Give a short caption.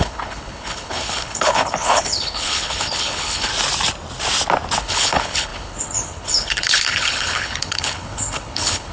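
A few knocks and rustles of cardboard and paper being handled.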